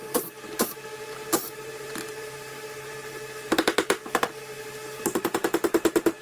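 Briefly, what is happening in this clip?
A few sharp clicks of metal parts being handled.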